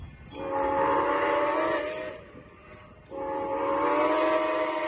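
Steam locomotive's chime whistle blowing, several tones at once: one long blast, then a second long blast that is still sounding at the end.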